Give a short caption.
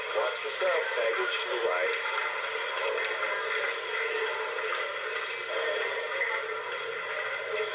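Radio-style voice chatter, thin and band-limited like a two-way radio, from the sound system of an MTH O-gauge model steam locomotive standing still.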